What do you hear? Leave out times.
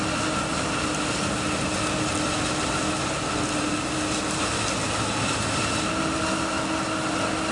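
John Deere 9900i self-propelled forage harvester chopping maize at full working speed, its engine and chopper giving a loud, steady mechanical drone with several held tones. The tractor hauling the silage wagon runs alongside.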